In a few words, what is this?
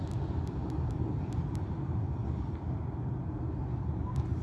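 tram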